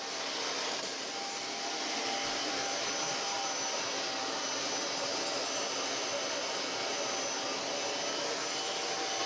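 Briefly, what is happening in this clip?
Vacuum cleaner running steadily with a steady whine, its hose and floor tool being worked over a tile floor.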